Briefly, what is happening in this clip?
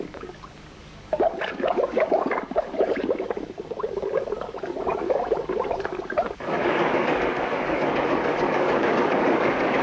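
Bubbling in irregular bursts from a scuba diver's exhaled air underwater.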